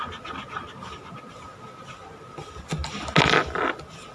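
A sketch pen scratching faintly on paper. About three seconds in, the paper is handled: a loud rustle lasting about half a second, then a short thump on the table.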